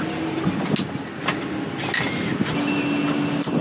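Wooden boards being handled and fitted together into a frame, with three sharp knocks or clacks spread across the few seconds.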